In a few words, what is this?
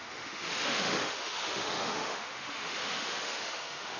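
ocean waves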